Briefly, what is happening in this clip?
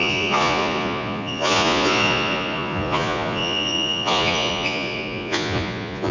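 Badminton rally.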